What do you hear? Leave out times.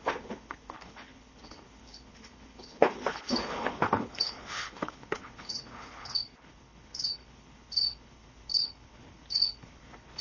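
A cricket chirping in a steady, even series of short, high chirps.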